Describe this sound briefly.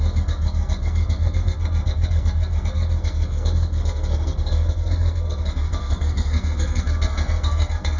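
1963 Chevrolet C10 pickup's engine idling steadily, a deep, even rumble that holds the same speed throughout.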